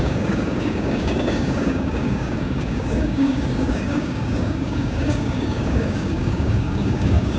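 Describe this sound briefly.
Intermodal freight train's double-stack container cars and trailer flatcars rolling past: a steady rumble of steel wheels on rail with clickety-clack over the rail joints.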